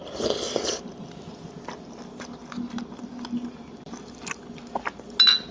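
Close-up chewing and biting of chewy beef skin lining (sugure) and rice soup, with many small wet mouth clicks. One sharp clink rings out near the end.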